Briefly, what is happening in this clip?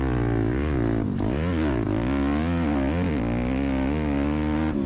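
Pit bike's small single-cylinder four-stroke engine revving hard and repeatedly.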